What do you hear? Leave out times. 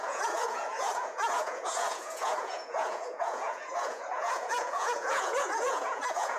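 A group of dogs in kennel runs barking and yipping. Their calls overlap continuously, with no pause.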